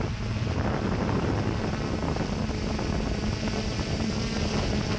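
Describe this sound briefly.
Aton drone's motors and propellers whirring steadily, heard up close from on board, with wind buffeting the microphone.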